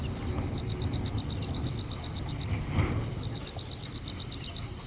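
A cricket-like insect calling in high, rapid pulses, about nine a second, in trains of one to two seconds separated by short pauses.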